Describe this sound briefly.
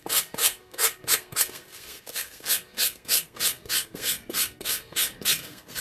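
Hand sanding.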